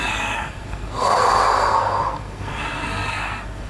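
A woman breathing audibly in time with a Pilates exercise: three breaths, the middle one the loudest and longest.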